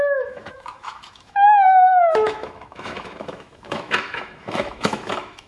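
A toddler's high-pitched vocal squeals, two drawn-out cries, the second falling slightly in pitch, followed by irregular clicks and knocks of plastic toys being handled.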